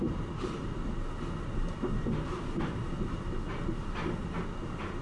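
Kobe Port Liner rubber-tyred automated people-mover train running along its elevated guideway, heard from inside the car: a steady low rumble with scattered irregular clicks and knocks.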